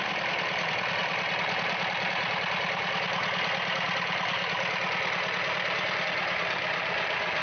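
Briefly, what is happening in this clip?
Jiangfa 10 hp single-cylinder horizontal diesel engine running steadily at idle, with a rapid knocking firing beat.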